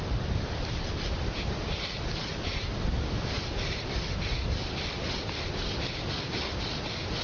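Hurricane wind buffeting the microphone, steady and loud, over the regular rasping of a bow drill: the spindle grinds in the hearth board notch at about three strokes a second, friction worked up to make an ember.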